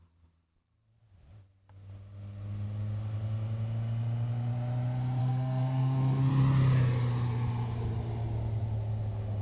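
1981 Yamaha Seca 550's air-cooled inline-four engine as the motorcycle approaches and rides past at a steady throttle. The sound comes in about two seconds in, grows louder, is loudest about seven seconds in, and drops in pitch as the bike goes by.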